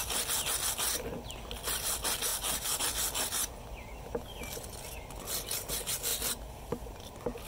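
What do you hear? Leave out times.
Steel wire hand brush scrubbing a cast copper puck, in quick runs of back-and-forth scraping strokes with short pauses between runs. The bristles are working at a Teflon coating stuck to the copper, which does not come off with brushing.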